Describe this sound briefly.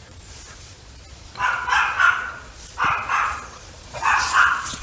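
Greater Swiss Mountain Dog puppy barking.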